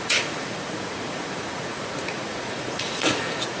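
A few sharp, light clicks of small metal modelling tools being handled on the workbench: one shortly after the start and two close together near the end.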